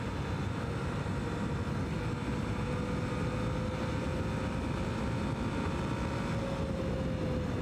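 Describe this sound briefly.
Yamaha FZ-S V2 motorcycle's single-cylinder engine running at road speed under a steady rush of wind and road noise on the microphone. The engine note climbs slowly as the bike speeds up.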